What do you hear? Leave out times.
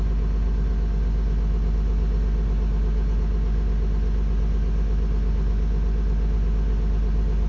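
School bus diesel engine running steadily at fast idle, heard inside the cab, a constant hum of many even engine tones. The air compressor is still charging the brake tanks, the pressure climbing toward governor cut-out.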